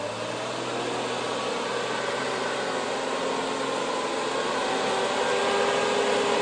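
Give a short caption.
Diesel engine of a heavily loaded goods lorry pulling uphill round a hairpin bend: a steady, hissy drone whose tones climb slowly in pitch and grow louder as the truck nears.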